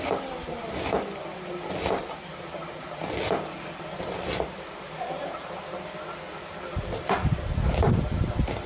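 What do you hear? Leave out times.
Kitchen knife dicing an onion on a wooden cutting board.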